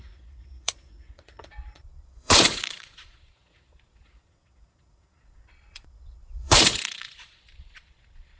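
Two shots from a suppressed rifle, about four seconds apart. Each is a sharp crack with a short echoing tail.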